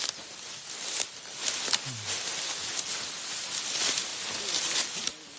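Footsteps crunching through dry leaf litter and brush, with steady rustling and many sharp crackles of twigs and branches brushing past.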